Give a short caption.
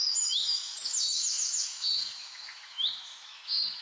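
Songbirds chirping and singing in rapid trills and short repeated notes, high-pitched and continuous.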